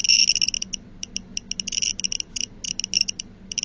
Geiger Tick Erratic
A Geiger counter ticks erratically.
Radiation Detector: Mazur Instruments PRM-9000 (analogue ticking)